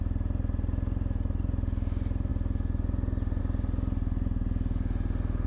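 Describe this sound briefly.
BMW R1250GS boxer-twin motorcycle engine idling steadily.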